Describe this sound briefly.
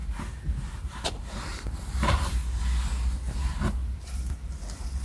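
Microfibre cloth rubbing over a leather car armrest, wiping off foamed leather cleaner in a few short, irregular swishes, over a low rumble.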